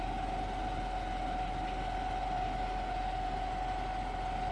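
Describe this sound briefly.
Truck-mounted Putzmeister concrete boom pump running steadily, its diesel engine's rumble carrying a constant high whine.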